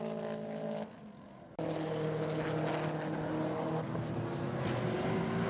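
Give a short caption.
V8 Holden Commodore race car engine at high revs, its pitch climbing through the gears and dropping off as it lifts and changes down.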